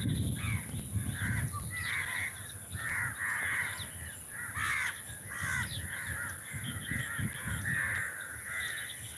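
Crows cawing over and over, their calls overlapping, with a brief low rumble at the very start.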